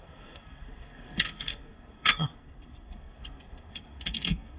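Scattered light metallic clicks and taps as a metal window air-conditioner support bracket is handled and adjusted. The sharpest click comes about two seconds in, and a quick run of clicks comes near the end.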